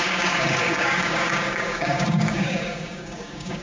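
A theatre audience laughing and chattering, with scattered clapping, and a man's loud laugh into a handheld microphone about two seconds in. The noise dies down after about three seconds.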